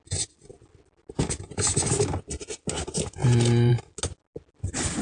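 Scratching and rubbing handling noise with scattered light clicks as hands work the phone and the cardboard tank parts, with one short low hum a little past halfway.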